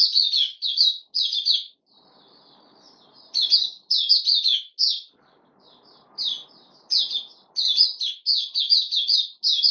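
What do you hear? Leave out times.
Caged bulbul singing.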